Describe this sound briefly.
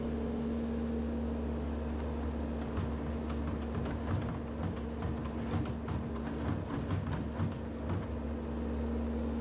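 Bobcat skid-steer loader's engine running steadily while its bucket dumps manure into a spreader.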